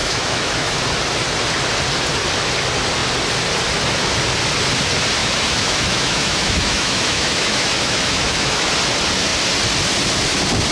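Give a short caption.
Hurricane wind and heavy rain: a steady loud rush of noise, with gusts buffeting the microphone in low rumbles.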